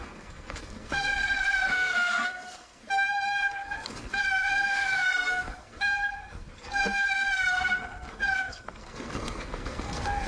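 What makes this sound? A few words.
horn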